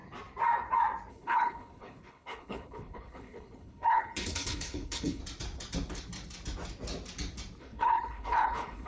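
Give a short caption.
Golden retriever panting in short bouts of quick breaths.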